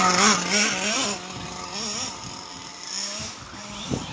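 Radio-controlled model car driving, its motor running with a pitch that wavers up and down with the throttle. It is louder for the first second or so, then steadier and fainter.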